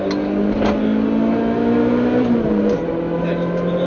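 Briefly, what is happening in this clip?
Mitsubishi Mirage CJ4A rally car's engine heard from inside the cabin at speed, mostly held at steady revs, with the pitch dropping and picking up again several times. Short sharp ticks are scattered throughout.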